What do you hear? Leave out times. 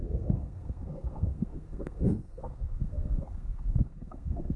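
Muffled underwater noise picked up by a camera held below a lake's surface: low rumbling water movement with many small knocks as the camera sweeps near the bottom.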